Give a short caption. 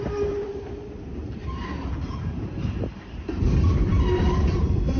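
Open hopper cars of a freight train rolling through a road grade crossing. A heavy rumble with wheels clacking over the crossing and rail joints and short high wheel squeals.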